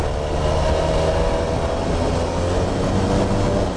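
Parallel-twin adventure motorcycle engine running steadily under way, its pitch rising slightly and easing back within the first few seconds.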